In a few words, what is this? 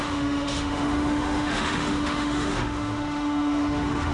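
garbage truck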